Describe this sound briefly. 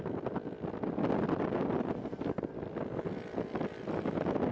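Motorcycle riding on the road.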